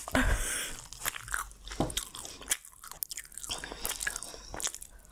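Close-miked eating sounds from a lavalier microphone: chewing with wet mouth clicks and smacks, and a loud rustle about half a second in.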